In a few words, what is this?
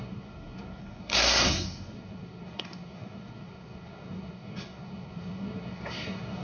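impact wrench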